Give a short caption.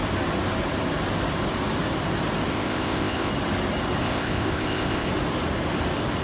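Dry laminating machine running at about 150 metres per minute, feeding BOPP and CPP film through its rollers: a steady, even mechanical running noise.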